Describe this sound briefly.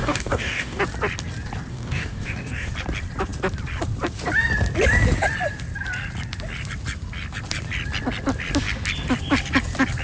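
White domestic ducks making short quacking calls while they feed, with many quick irregular clicks and taps as their bills peck at food on a wooden plank.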